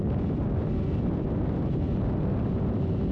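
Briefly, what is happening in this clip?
Yamaha XJ6's ECU-remapped 600 cc inline-four engine accelerating at full throttle.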